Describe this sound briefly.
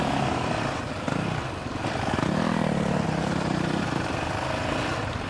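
Yamaha Raptor 700R sport ATV's single-cylinder four-stroke engine running under way, revving up and down with the throttle so its pitch rises and falls repeatedly over a steady rushing noise.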